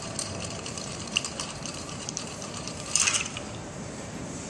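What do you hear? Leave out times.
Ice cubes clinking quickly and steadily against a glass mixing glass as a long bar spoon stirs a cocktail.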